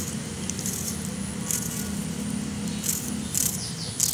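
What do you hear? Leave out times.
A small knife peeling and slicing a red onion by hand: a few short, crisp scrapes and crackles of the dry onion skin over a steady low rumble.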